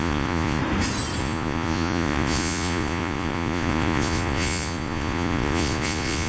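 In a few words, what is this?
freight train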